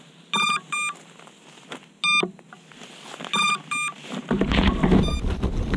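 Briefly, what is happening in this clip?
Racerstar BR2205 brushless motors beeping under BLHeli_S ESC control.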